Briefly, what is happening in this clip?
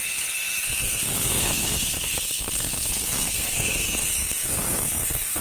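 Angle grinder cutting into steel box-section bars.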